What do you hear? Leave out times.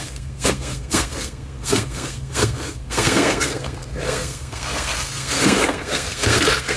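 Hands squeezing, tearing and kneading a crumbly foam slime, making dense, irregular crackling and crunching.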